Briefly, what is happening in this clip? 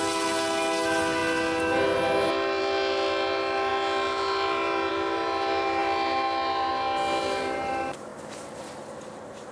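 Diesel locomotive multi-chime air horns sounding long, loud chords.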